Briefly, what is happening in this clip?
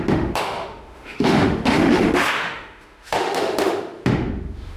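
Group body percussion: many people clapping hands together with heavy thumps, likely stamped feet, in short rhythmic phrases broken by brief gaps. It is a repetition exercise in which the group copies the leader's rhythmic patterns.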